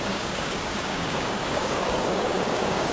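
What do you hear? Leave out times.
Steady water noise, such as rain or a running stream, serving as the background track of a subliminal; a faint low hum comes and goes beneath it.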